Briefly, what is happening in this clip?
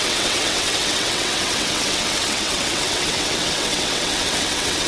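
Loud, steady engine-room noise from a ship's main diesel engine and the machinery around it, a dense hissing noise with a high whining tone that comes and goes.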